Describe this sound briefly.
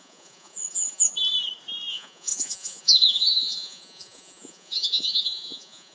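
Asian glossy starling calling.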